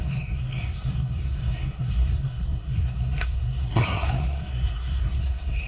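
Insects droning outdoors in one steady high-pitched note over a low rumble, with a single sharp click about three seconds in.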